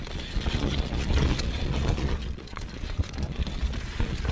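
Mountain bike descending a rocky dirt trail: tyres running over dirt and stones and the bike rattling over bumps in many short knocks, with wind buffeting the microphone.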